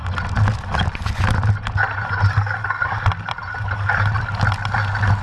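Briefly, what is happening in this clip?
Mountain bike riding over a rough dirt trail: a steady low hum with continuous rattling and knocking of the bike and tyres over the bumps.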